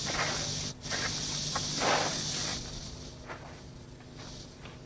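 Steady hiss of an old camcorder tape recording, with a few brief scuffs and rustles of a kung fu practitioner's feet and clothes as he moves through a form. The hiss drops out for a moment about a second in and grows quieter after about three seconds.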